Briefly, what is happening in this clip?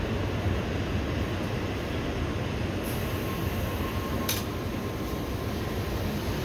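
N700-series Shinkansen bullet train rolling slowly along the platform as it pulls into the station, a steady rumble and hiss of wheels and running gear.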